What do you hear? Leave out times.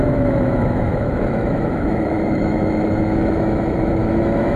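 Motorcycle engine running at speed, its note rising and falling several times with throttle and gear changes through the bends, over a steady rush of wind noise.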